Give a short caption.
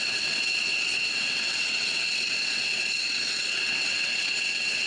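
F-15J Eagle fighter's jet engines running steadily on the ground after start-up: a loud, even, high-pitched whine of several held tones over a jet rush, with no rise or fall in pitch.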